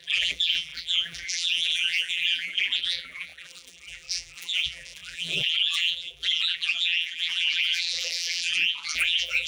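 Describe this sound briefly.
Budgerigars chattering and chirping.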